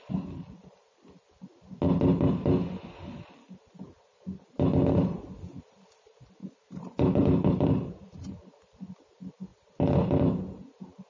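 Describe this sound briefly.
Fireworks exploding, heard from indoors through window glass.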